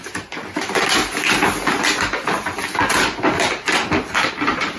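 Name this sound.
paper bag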